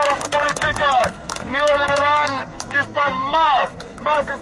Speech done by a Morocco activist along the spanish revolution of the 15th of may. This is something it has taken place in Barcelona, but it must happen everywhere.